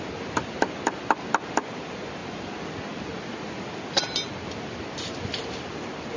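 Six quick, light hammer taps on metal, about four a second, as a nail is driven into the pole frame. A few seconds later comes a single metallic clink as a tool is set down, and a brief rustle.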